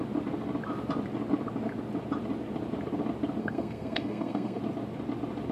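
Rival drip coffee maker gurgling and sputtering near the end of its brew cycle: steady bubbling with scattered small pops, and one sharper click about four seconds in.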